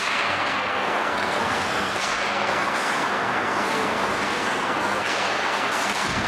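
Steady loud rush of noise from an ice hockey rink during play, with a few sharp knocks.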